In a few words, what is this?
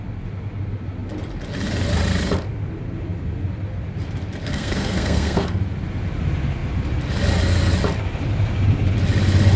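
sewing machine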